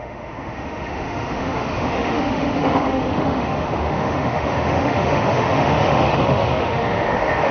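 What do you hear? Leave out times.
Freight train headed by a Class 66 diesel locomotive running past with a long rake of covered wagons, its wheels rumbling and clattering over the rails.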